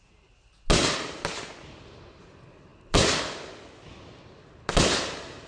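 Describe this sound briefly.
Winda Mischief Makers 12-shot firework cake firing.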